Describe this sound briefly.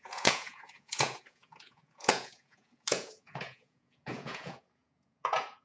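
Packaging of a sealed trading card box being torn open and crinkled, in irregular bursts of crackling with short pauses between them.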